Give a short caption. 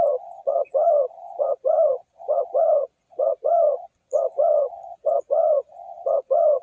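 Spotted dove cooing: runs of low, paired coos repeated over and over, broken by a few short pauses.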